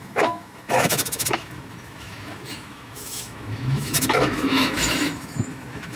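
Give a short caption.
Scattered sharp clicks and light taps of small tools and brass wire being handled at the workbench.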